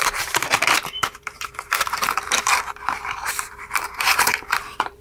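Packaging being handled: irregular crinkling and rustling with small sharp crackles, stopping about five seconds in.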